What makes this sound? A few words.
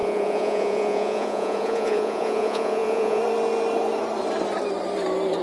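excavator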